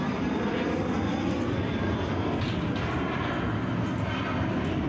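Loud, steady engine drone that runs on without a break.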